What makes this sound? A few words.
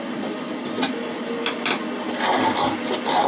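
wood carving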